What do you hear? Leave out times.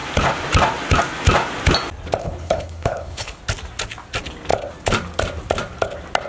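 Wooden pestle pounding lemongrass, garlic and chili in a mortar.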